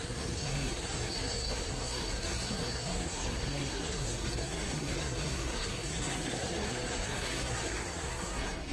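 Handheld butane gas torch burning with a steady hissing rush as its flame brazes copper transformer leads, over a steady low hum. The hiss thins out near the end.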